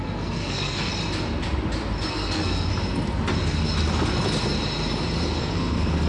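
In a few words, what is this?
vehicle engine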